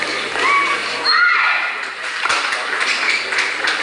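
Badminton rally: sharp clicks of rackets hitting the shuttlecock, with badminton shoes squeaking on the court mat, loudest a little over a second in.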